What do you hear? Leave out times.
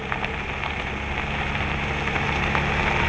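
Jeep Renegade compact SUV approaching on a gravel road: a low engine hum and the crackle of tyres over gravel, growing steadily louder, with a few small stone ticks.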